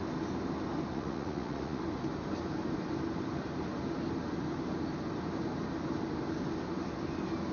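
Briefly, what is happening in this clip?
Steady cabin noise inside a Boeing 747-400 standing on the ground: the engines idling together with the air-conditioning, heard as an even, unchanging drone.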